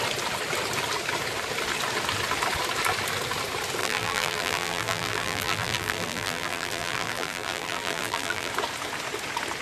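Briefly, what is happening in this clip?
Heavy rain falling, a steady dense hiss of many drops.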